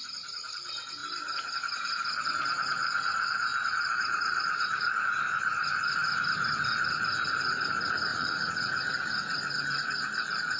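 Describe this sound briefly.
Night chorus of calling insects and frogs.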